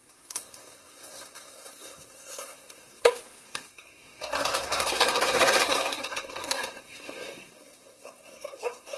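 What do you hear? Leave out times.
Restored pressed-steel Nylint Payloader toy being handled.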